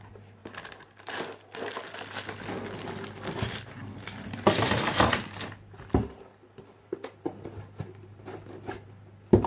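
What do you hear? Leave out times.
Cardboard toy box being handled and opened: irregular rustling, scraping and knocks.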